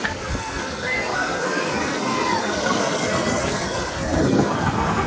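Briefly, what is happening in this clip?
Surf washing and breaking on a sandy beach, with wind buffeting the microphone.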